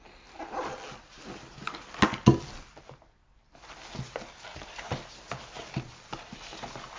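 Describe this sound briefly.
Gloved hands handling and turning a cardboard box of frozen baguettes on a ceramic plate: rustling and scraping of the cardboard.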